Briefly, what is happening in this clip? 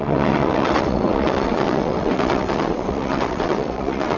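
381-series electric limited express train crossing a steel girder bridge.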